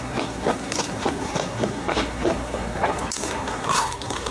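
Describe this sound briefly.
McDonald's Twister fries, seasoned curly fries, being bitten and chewed close to a clip-on microphone: a run of irregular crisp crunches and mouth chewing sounds.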